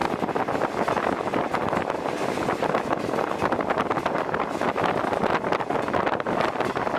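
Wind buffeting the microphone over the steady running noise of a passenger train's carriages on the track, with constant fine rattling, heard from an open window of the moving train.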